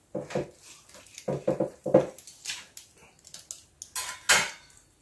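Freshly cooked roast chicken being pulled apart by hand on a metal wire rack: a string of short tearing and cracking sounds with small knocks against the rack, two louder knocks near two and a half and four seconds in. The sounds stop about four and a half seconds in.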